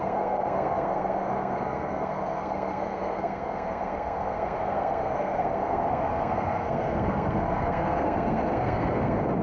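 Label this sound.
wind noise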